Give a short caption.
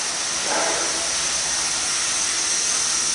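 Align T-Rex 450 SE electric R/C helicopter's motor and rotor whining on the ground.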